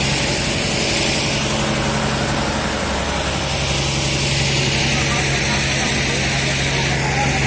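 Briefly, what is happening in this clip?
Steady mechanical hum with a low drone, like an engine running at idle, with faint voices behind it.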